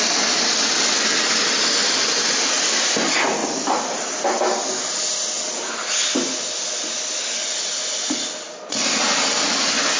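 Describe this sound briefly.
Plasma cutter cutting through a rusty sheet-steel tractor fender.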